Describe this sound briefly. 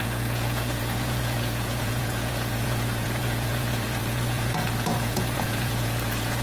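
Long beans and pork belly sizzling in a nonstick wok.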